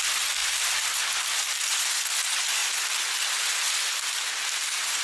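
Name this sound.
hiss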